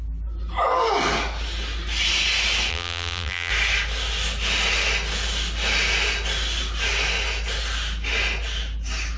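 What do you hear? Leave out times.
A man breathing hard and forcefully from the strain of a heavy cable pull-down.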